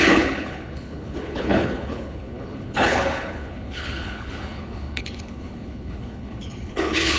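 Spoon and dishes being handled on a meal tray: a few short knocks and rustles, and about halfway through a light clink.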